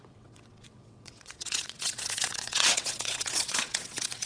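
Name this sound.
foil wrapper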